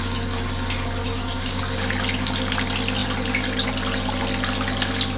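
Water from a pump-fed miniature waterfall trickling and splashing down rock in an aquaterrarium. The splashing grows busier about one and a half seconds in, over a steady low hum.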